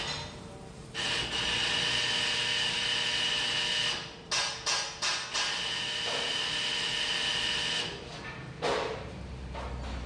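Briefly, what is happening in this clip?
Handheld electric power tool working steel, running with a steady high whine in two long stretches, with several short bursts between them.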